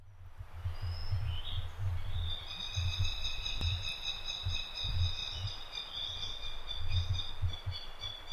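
Wind buffeting the microphone in uneven low rumbles, over a steady, shrill high-pitched whine, typical of insects, that sets in about half a second in.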